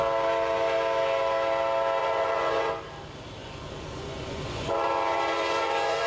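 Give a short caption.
Diesel freight train approaching, its rumble growing.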